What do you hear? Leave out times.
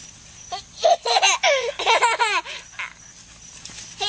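A toddler laughing in two bursts.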